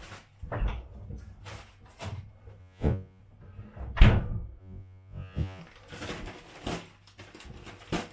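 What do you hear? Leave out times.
Plastic bags being handled: irregular rustling and crinkling as bread slices are packed into a clear plastic bag, with a few sharper knocks on the counter.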